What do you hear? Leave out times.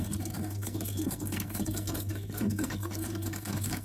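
Wire whisk beating pancake batter in a stainless steel bowl.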